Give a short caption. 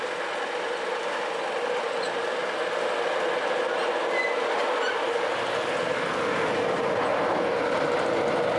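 Cement tank wagons of a freight train rolling past on steel rails, a steady rolling noise that grows louder.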